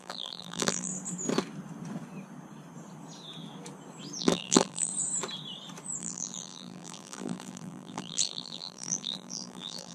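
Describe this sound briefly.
Garden birds at a feeder: many short high chirps and calls.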